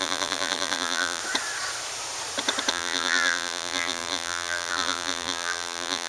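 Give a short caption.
Crows calling several times.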